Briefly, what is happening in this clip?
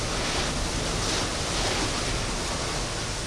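Heavy wind-driven thunderstorm rain beating on a vehicle, heard from inside the cabin, with strong wind that swells and eases in gusts.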